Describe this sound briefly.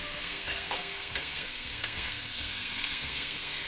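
Cubes of chow chow (chayote) sizzling in hot oil in a kadai while a steel spatula stirs them, with scattered scrapes and clicks of the spatula against the pan.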